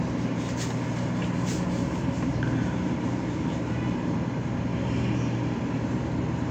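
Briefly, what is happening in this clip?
A steady low hum with a rushing noise, like a fan or other running machine, with a few faint clicks.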